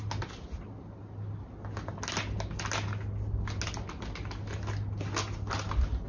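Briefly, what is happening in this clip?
Plastic dog-food pouch crinkling as it is handled.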